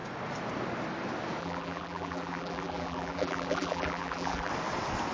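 Steady road traffic noise, with a short cluster of light clicks about three seconds in.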